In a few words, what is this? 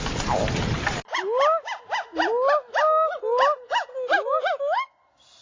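gibbon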